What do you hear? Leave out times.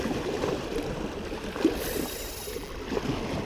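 Water flowing and lapping.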